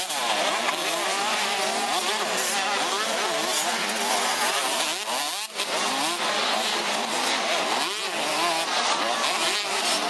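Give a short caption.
Several 85 cc two-stroke motocross bikes racing, their engines revving up and dropping again and again as the riders shift and work the throttle. The high, rasping engine notes of more than one bike overlap.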